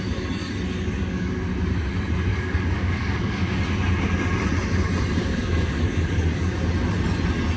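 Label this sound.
freight train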